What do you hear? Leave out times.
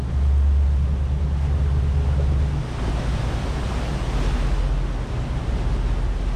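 Pilot boat underway close alongside a ship's hull: a steady low engine drone with water rushing and churning between the two hulls, and wind buffeting the microphone. The water noise swells louder now and then.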